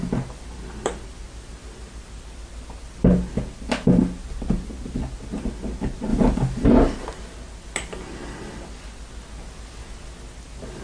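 Hex screwdriver working a tiny screw into an aluminium RC crawler beadlock rim, with scattered small metallic clicks and taps, the loudest about six and a half seconds in. The screw is not catching its thread.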